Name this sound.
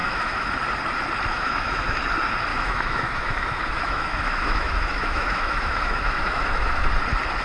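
creek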